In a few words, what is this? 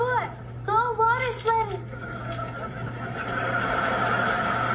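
voice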